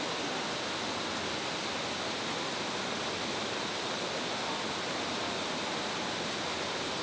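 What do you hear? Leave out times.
Waterfall falling steadily: an even, unbroken rush of water.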